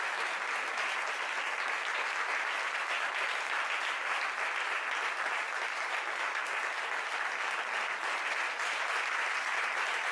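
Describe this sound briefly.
An audience applauding.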